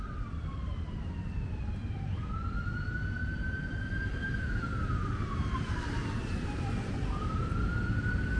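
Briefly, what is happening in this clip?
An emergency-vehicle siren wailing slowly: each cycle climbs gently.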